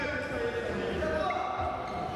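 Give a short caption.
Youth futsal game in a sports hall: voices calling out over each other, with the ball being kicked and bouncing on the wooden floor, the sounds echoing in the hall.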